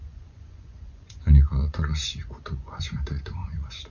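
A man muttering quietly and indistinctly under his breath, with a few small clicks, starting about one and a half seconds in.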